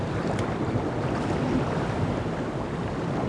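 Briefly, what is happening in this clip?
Steady rush of sea waves and wind, with a few faint clicks.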